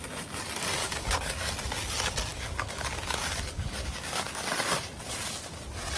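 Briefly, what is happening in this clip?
Plastic wrapping crinkling and rustling as it is pulled off a rolled, compressed foam mattress.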